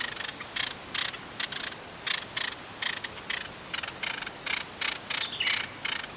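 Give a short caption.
Chorus of forest insects: a steady high-pitched drone with a fast, even pulsing. A few short bird chirps break through it now and then.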